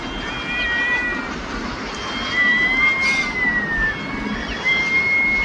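Herring gulls giving drawn-out mewing calls, several in a row, the longest about a second and a half and slowly falling in pitch, over a steady low background rumble.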